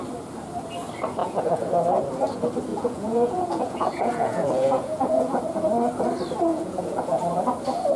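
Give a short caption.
Chickens clucking, several at once, in a continual stream of short calls with louder spells.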